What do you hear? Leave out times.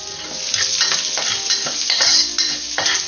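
Minced garlic frying in hot oil in a stainless steel wok while a metal spatula stirs and scrapes it around the pan.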